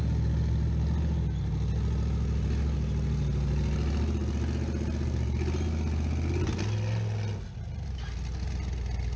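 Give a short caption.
Rock buggy's engine running and revving hard as it crawls up a rock ledge.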